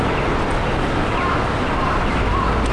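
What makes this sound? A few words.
street ambience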